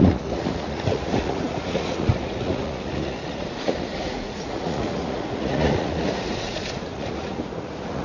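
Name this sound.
ocean waves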